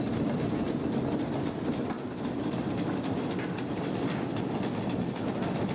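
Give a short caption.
Old vertical frame saw (gang saw) running with its blades cutting through a log, a steady mechanical clatter.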